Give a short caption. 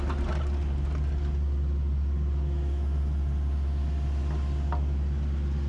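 Excavator's diesel engine running steadily under load, with a whine from the hydraulics that shifts in pitch as the arm and bucket work, and a few short knocks.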